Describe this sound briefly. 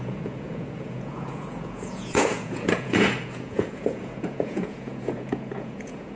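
Cardboard product box handled on a wooden table.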